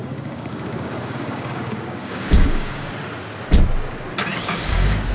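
Two car doors of a Skoda Octavia slam shut, about a second apart. Near the end the engine is started, with a short rising whine and a low rumble as it catches.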